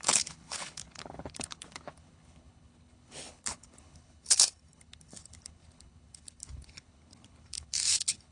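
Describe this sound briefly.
A wrapper on a jumbo pack of trading cards being torn open and crinkled.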